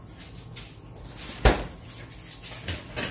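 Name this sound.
knock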